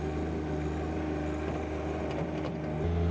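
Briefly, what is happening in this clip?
John Deere 1025R compact tractor's three-cylinder diesel engine running steadily while it works the front loader moving dirt.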